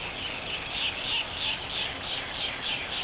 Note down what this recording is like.
Sand Island ... Midway Atoll ... laysan albatross soundscape ... open lavalier mics ... birds ... laysan albatross eh eh eh calls are usually made by birds on the nest ... though they may not be ... as the area is now covered with chicks ... bonin petrels ... white terns ... background noise ...